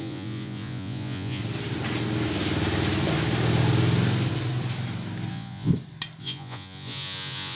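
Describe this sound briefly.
A vehicle passing by, a rumble that swells slowly to a peak and fades away, with a few sharp clicks before and after it.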